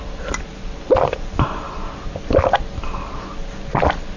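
A person drinking from a mug close to the microphone, with three gulps about a second and a half apart.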